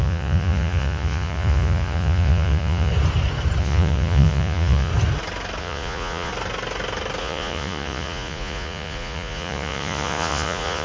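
Off-road jeep engine running with a heavy low rumble. About halfway through it drops abruptly to a quieter steady hum.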